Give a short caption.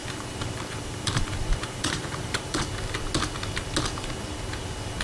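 Typing on a computer keyboard: about a dozen separate, irregularly spaced keystrokes.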